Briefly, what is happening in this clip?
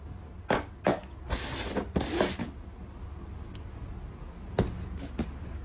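Paper cups knocked down and slid across a tabletop in a cup-shuffle game.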